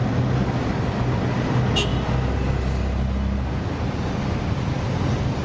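Auto-rickshaw (bajaj) engine running steadily under way with road noise, heard from inside the open cab. A brief high squeak comes about one and a half seconds in.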